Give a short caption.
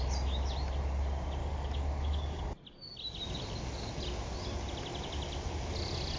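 Songbirds singing and chirping, many short calls and trills overlapping. Two abrupt cuts break the sound.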